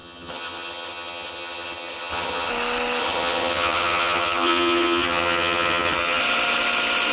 electric drill various speeds
power, tool, machine